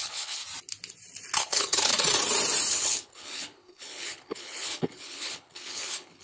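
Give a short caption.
Cloth and fingers rubbing over the surface of a foam RC plane wing.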